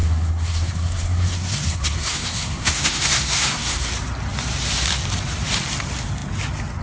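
Dry fallen oak leaves crunching and rustling in irregular bursts as they are stepped on and stirred by a dog rooting through them for a ball. A low rumble runs under the first couple of seconds.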